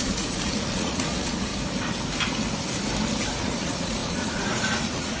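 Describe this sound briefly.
Liquid boiling in a wok on a commercial gas wok stove, over a steady hiss.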